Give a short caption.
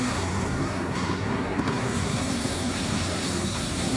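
A long drag on a cigalike e-cigarette.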